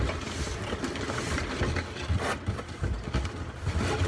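Cardboard boxes being handled: the set's inner boxes shifting and scraping inside the big outer carton as it is tipped, with a few brief knocks and rustles.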